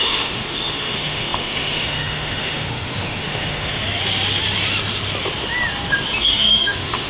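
Wild birds chirping and calling, several short separate calls scattered through, over a steady background rush.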